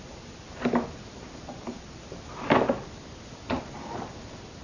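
Cardboard box being handled and opened by hand: a few short knocks and scrapes of cardboard, the loudest just past halfway.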